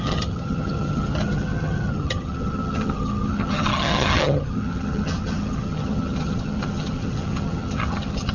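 A GMC Sierra 1500's 6.0-liter V8 running at low speed as the pickup reverses out and pulls away. A thin wavering whine sits over the engine note, and a brief rushing sound comes about three and a half seconds in.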